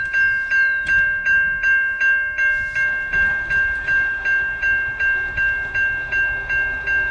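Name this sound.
crossing bell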